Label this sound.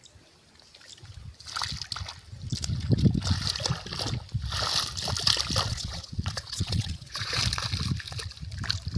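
water splashing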